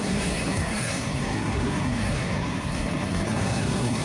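Double-stack intermodal freight train rolling past, a steady loud rumble and rattle of well-car wheels on the rails.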